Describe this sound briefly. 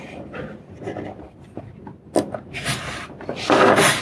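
Irregular small clicks, taps and scrapes of metal tweezers and a soldering iron tip against a circuit board and wooden tabletop, as a small chip is positioned and soldered in place. A few longer scraping rustles stand out among the clicks.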